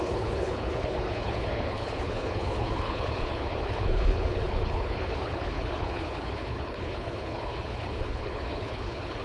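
Distant Boeing 767 jet engines running at low taxi power: a steady rush with a low rumble, swelling slightly about halfway through.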